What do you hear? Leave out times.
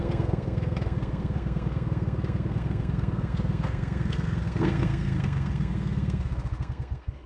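Three-wheeler ATV engine running steadily under way, its note shifting a little with the throttle.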